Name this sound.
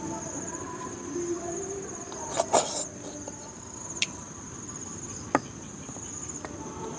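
snail slurping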